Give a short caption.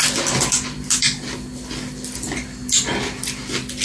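People eating fried chicken and rice by hand: chewing, biting and lip smacking.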